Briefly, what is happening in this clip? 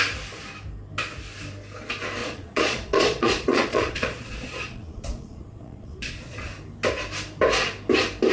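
Spatula scraping and knocking against a mixing bowl as thick cake batter is scraped out into a springform pan.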